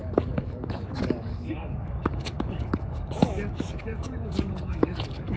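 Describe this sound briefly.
Tennis ball struck by rackets and bouncing on a hard court in a doubles rally.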